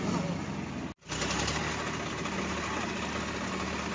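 Swaraj 855 tractor's three-cylinder diesel engine running steadily as the tractor wades through shallow river water, with a sudden brief dropout about a second in where the sound cuts.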